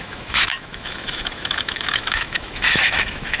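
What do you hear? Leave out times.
Water slapping and splashing against the hull of a small sailing dinghy under way, with a few sharp knocks and clicks from the boat's fittings and rigging.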